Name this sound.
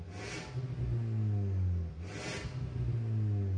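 car exhaust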